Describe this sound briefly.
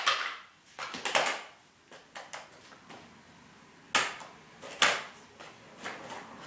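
Plastic penny board slapping and clacking on a concrete floor as the rider tries tricks. There are several sharp knocks.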